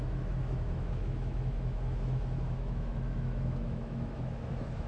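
Motorboat engine running steadily while the boat is underway, a loud, even low drone.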